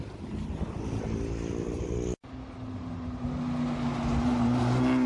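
Modified cars driving off on a wet road, with engine and tyre noise; after a brief cut, an approaching car's engine holds a steady note that grows louder, then two sharp cracks come near the end.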